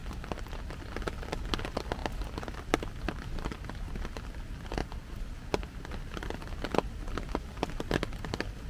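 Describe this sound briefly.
Rain falling steadily, with drops tapping on a clear plastic umbrella overhead: many sharp, irregular taps over a constant hiss.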